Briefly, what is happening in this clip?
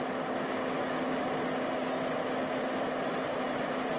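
Fire apparatus engine running steadily at a constant speed: a loud, unchanging mechanical drone with a steady low hum.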